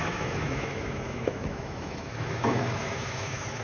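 Meat sizzling on a grill rotisserie: a steady, quiet sizzle with two faint pops.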